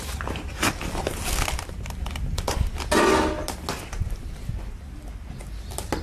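A courier bag crinkling and rustling as it is handled and pulled open, with scattered clicks and one louder burst of crinkling about halfway through.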